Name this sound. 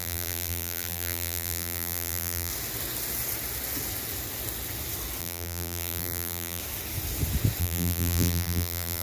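bird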